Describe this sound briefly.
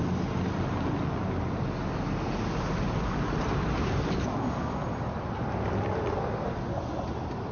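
Road traffic.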